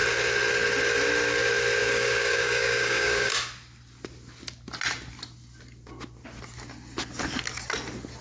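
Bolex H16 16mm cine camera's spring-wound clockwork drive running with a steady whir. It stops abruptly with a click a little under three and a half seconds in, followed by a few light clicks and taps of handling.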